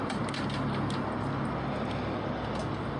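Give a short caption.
Waste cooking oil poured in a thin stream through nested mesh strainers into a funnel, with a steady background and scattered light clicks and ticks.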